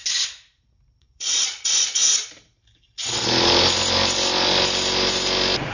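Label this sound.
spray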